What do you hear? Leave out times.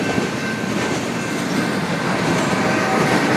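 Norfolk Southern diesel locomotive's air horn blowing.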